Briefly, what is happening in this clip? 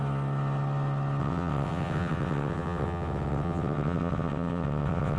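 Boat engine running steadily at constant speed with the boat underway.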